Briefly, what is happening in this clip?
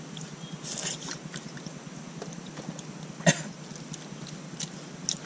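People eating with their hands and chewing.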